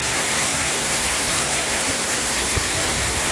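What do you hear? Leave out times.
Heavy rain pouring down onto wet paving and puddles.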